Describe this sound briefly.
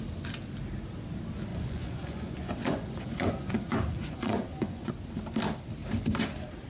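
Grey slime being pressed and folded by hand, giving sharp pops and clicks as trapped air bursts out, in three loose runs of a few clicks each.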